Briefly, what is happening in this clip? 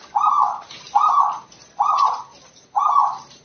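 Zebra dove (perkutut) singing: a short opening phrase of coos.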